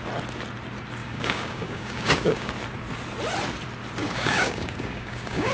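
Zipper on a nylon packing cube being pulled open in several short strokes.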